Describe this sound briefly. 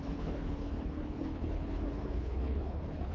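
A heavy road vehicle's engine passing on a city street.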